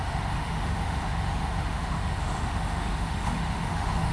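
Combine harvester diesel engines running steadily.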